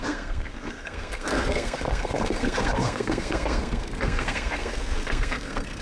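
Evil mountain bike rolling fast over a rocky singletrack: tyres crunching over rock and grit, with irregular knocks and rattles from the bike, over a low rumble of wind on the camera microphone.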